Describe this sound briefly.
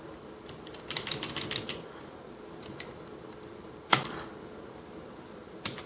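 Typing on a computer keyboard.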